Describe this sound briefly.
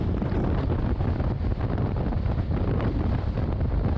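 Steady wind buffeting on the microphone of a motorcycle-mounted action camera at road speed, a heavy low rumble of rushing air that covers the bike's engine and tyre noise.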